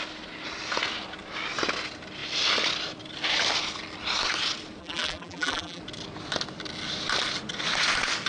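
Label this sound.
skis on snow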